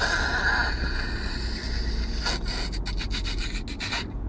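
Half-torn plastic undershroud of a Nissan 350Z dragging under the moving car, a rough scraping that turns into rapid rattling and slapping about two and a half seconds in, then cuts off shortly before the end.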